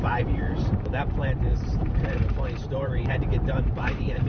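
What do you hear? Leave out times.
Steady low road and engine rumble inside a Ford pickup's cab at highway speed, with a man talking over it.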